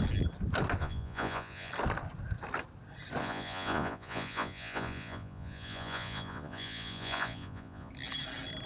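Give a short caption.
A size-4000 Wizard spinning reel clicking and whirring in short, irregular bursts as a hooked fish is reeled in and takes line, with a few dull knocks.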